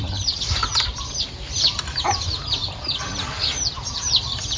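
Birds chirping busily, many short, high notes that each slide downward, repeating several times a second over a low rumble, with a few light clicks.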